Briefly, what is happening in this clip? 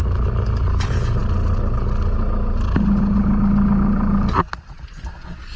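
Small boat's engine running steadily at low speed.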